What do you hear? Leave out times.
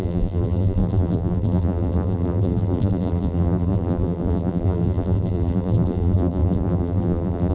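Wind buffeting the microphone of a camera on a moving bicycle, a steady low rush mixed with tyre noise on pavement.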